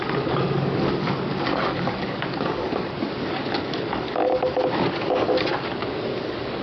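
Small pet rodents scrabbling and rustling in wood-shaving bedding and at a plastic food trough: a steady run of light scratchy clicks. A burst of louder, quick clicking comes about four and a half seconds in.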